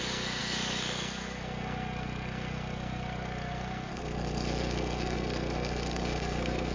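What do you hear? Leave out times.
Steady mechanical drone of metal-fabrication equipment.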